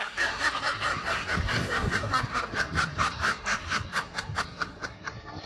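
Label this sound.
duck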